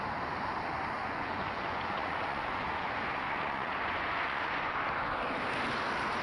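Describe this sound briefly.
Road traffic at a signalled intersection.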